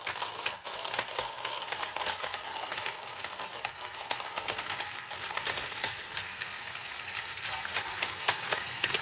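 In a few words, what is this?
marbles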